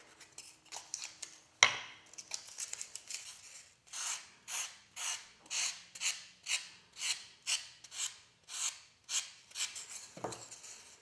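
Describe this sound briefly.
Foam pattern being sanded by hand on an abrasive sheet: scratchy rubbing with two sharp clicks.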